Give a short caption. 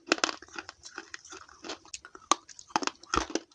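Slate pencils bitten and chewed close to the microphone: a rapid, irregular run of dry crunches and snaps.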